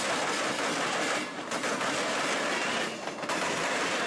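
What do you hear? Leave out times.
A CSX freight train passing close by.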